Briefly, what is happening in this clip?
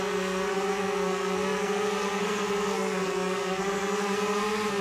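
Racing quadcopter's electric motors spinning steadily at a constant pitch.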